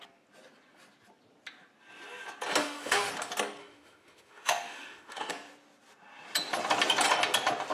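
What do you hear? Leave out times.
196cc 168F single-cylinder diesel engine cranked over by hand with the compression release held open, so it turns without firing: the way air is bled from a loosened injector line until fuel comes out. There are scattered knocks and a few short bursts.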